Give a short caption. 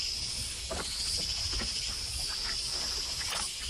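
An insect calling in the open.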